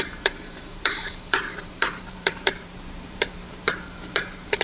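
Pen stylus tapping and scratching on a tablet surface while writing by hand: about a dozen short, sharp, irregular clicks, a few drawn out into a brief scratch.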